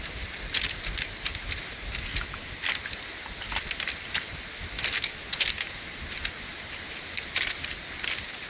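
Footsteps crunching on loose railway ballast stones, irregular crunches over a steady hiss.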